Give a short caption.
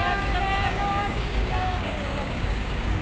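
Steady low rumble of road traffic and vehicles, with people's voices talking nearby.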